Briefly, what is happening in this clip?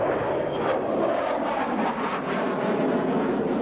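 F/A-18 Hornet fighter jet flying a low display pass.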